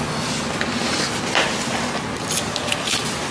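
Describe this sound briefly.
Self-adhesive vinyl sheet being handled and pressed down around a board's corner: soft rustling and crinkling with a few sharp clicks.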